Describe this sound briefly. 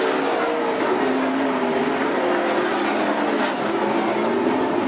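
410 sprint car V8 engines racing on a dirt oval, loud and continuous, the engine note rising and falling again and again as the cars lift and accelerate.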